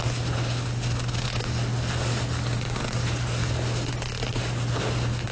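Single-edged razor blade sliding along a pant hem and cutting through its top stitching: faint, irregular little snips and scratches as the threads part, over a low steady hum.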